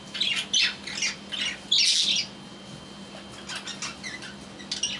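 Small caged pet parrots chattering with short, high chirps and squawks, the loudest burst about two seconds in, fewer calls in the middle and a few more near the end.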